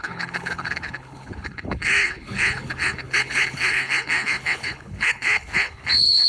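Duck quacking: a rapid run of repeated quacks that grows louder about a third of the way in, then a single long, high, steady whistle blast near the end, the loudest sound here.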